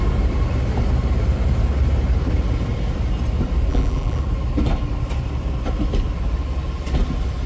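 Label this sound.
diesel locomotive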